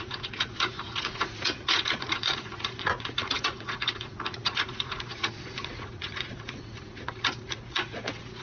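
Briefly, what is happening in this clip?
Small hand ratchet clicking in short strokes, with metal tools clinking, as nuts are worked loose.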